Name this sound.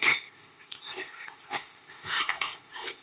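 mailing tube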